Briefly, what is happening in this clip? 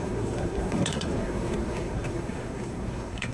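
Prairie dog biting and chewing a green food stick held in its paws: a dozen or so sharp, irregular clicks of its teeth on the food.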